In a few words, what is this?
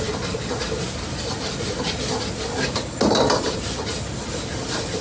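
wok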